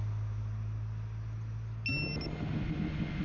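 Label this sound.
car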